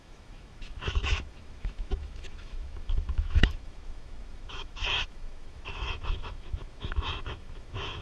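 Two-week-old Siberian Husky puppies making short snuffles and squeaks, about half a dozen from about a second in, as they squirm and are handled on a quilt. A single sharp tap a little past the middle is the loudest sound.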